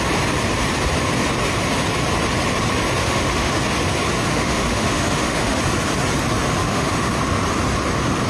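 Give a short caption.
Steady rushing of a small rocky stream, water running over boulders in an even hiss that does not change.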